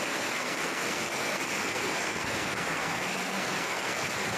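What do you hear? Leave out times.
Fast river water rushing and splashing over boulders: a steady, loud rush of white water.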